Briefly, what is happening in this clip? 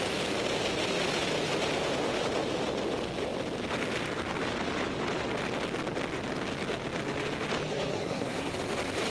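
Honda CBR954RR's inline-four engine running at speed, its pitch rising and falling with throttle and gear changes, heard under heavy wind rush on the onboard microphone.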